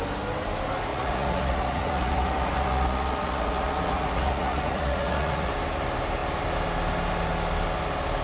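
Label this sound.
winch engine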